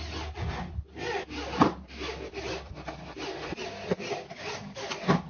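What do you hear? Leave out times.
A hand tool scraping and rasping in irregular strokes against the driver opening of a wooden loudspeaker cabinet.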